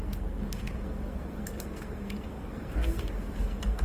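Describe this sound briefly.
Computer keyboard and mouse clicks, scattered and irregular, with a few dull low bumps.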